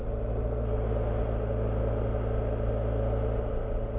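BMW R1250GS boxer-twin motorcycle engine running steadily while the bike cruises at about 30 mph, with road noise, as heard from the bike itself.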